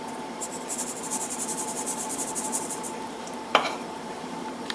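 Small wire-mesh sieve being shaken while sifting flour and cocoa into batter: a fast, high rasping for about two and a half seconds, then a single sharp tap on the sieve.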